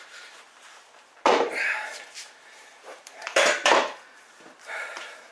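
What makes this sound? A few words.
breathing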